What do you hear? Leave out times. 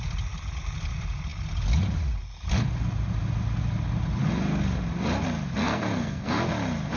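Freshly rebuilt Chevrolet 350 small-block V8, bored .030 over to 355 and on a run stand with short exhaust pipes, running steadily at idle on a test run.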